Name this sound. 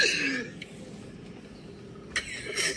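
laughter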